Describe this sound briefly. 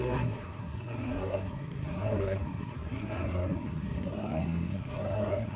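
Honda Foreman ATV engine running under load.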